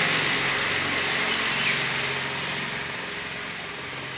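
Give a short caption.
A passing vehicle.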